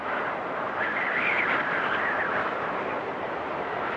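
Steady outdoor ambient noise during a snowfall, an even rushing hiss that swells slightly about a second in.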